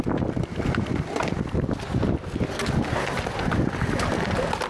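Skateboard fitted with a chainsaw bar and chain rolling over concrete: a steady rumble of the wheels with many irregular clacks and rattles, and wind buffeting the microphone.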